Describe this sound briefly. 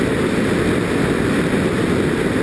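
Steady loud drone of a Nitroplanes Grand Cruiser RC twin's motors and propellers in flight, heard from a camera on the airframe and mixed with air rushing over the microphone.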